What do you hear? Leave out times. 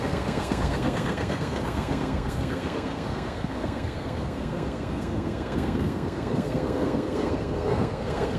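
Intermodal freight train's cars rolling past at steady speed: wheels rumbling and clacking over the rail joints.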